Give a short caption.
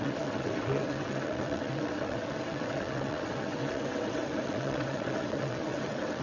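Thermomix-style kitchen robot running a programmed cooking cycle, its motor stirring peppers, onions and tomatoes in the heated steel jug: a steady, even hum.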